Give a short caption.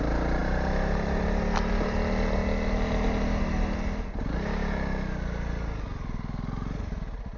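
Honda CRF300 Rally's single-cylinder four-stroke engine being ridden.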